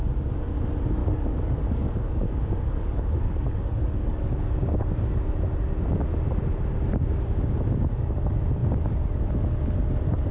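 Wind buffeting the microphone of a motor scooter ridden at about 50 to 60 km/h: a steady, low rushing noise, with the scooter's engine faint underneath.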